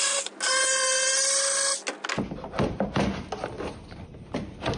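A small cordless power tool's motor whining at a steady pitch, running briefly, stopping for a moment, then running again for about a second and a half. After it stops, scattered knocks and clicks of the plastic fan shroud being handled and lifted off.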